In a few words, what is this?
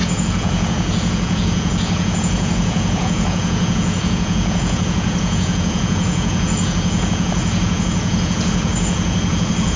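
background hum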